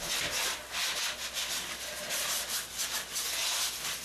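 Cloth scrubbing the porcelain top of a toilet bowl in quick, repeated rubbing strokes.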